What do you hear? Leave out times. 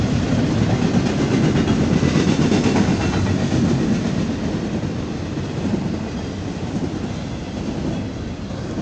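Union Pacific freight train's double-stack container cars rolling past.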